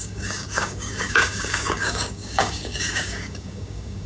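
Two stacked wooden round trays being handled and slid apart: faint wood-on-wood rubbing with a few soft knocks, the sharpest about one and a half seconds in. It dies away a little after three seconds.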